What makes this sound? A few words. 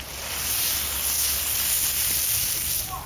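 sizzling food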